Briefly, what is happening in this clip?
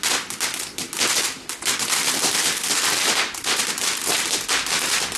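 Ground fountain fireworks crackling densely: a fast, unbroken run of sharp pops over a spray of sparks.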